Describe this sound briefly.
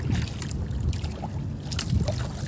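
Wind on the microphone and water lapping against a small wooden outrigger boat, a steady low rumble, with scattered small clicks and knocks as a handline is worked by hand.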